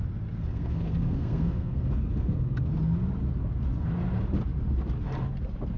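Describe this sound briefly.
Naturally aspirated Ford FG Falcon engine heard from inside the cabin, revving up and down repeatedly as the car is driven hard through corners on a wet skid pan.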